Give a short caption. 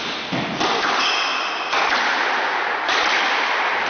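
Squash rally.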